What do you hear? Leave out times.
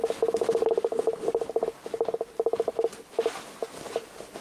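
Plastic hydration bladder squeaking and rubbing against the nylon of an 8Fields hydration carrier's pouch as it is pushed inside.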